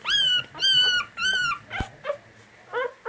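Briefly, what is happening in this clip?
Newborn puppies crying and whimpering.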